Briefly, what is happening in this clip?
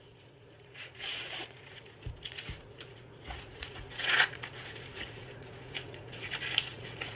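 Fresh ears of corn being husked by hand: green husks and silk torn and peeled away in repeated irregular tearing and crackling rasps.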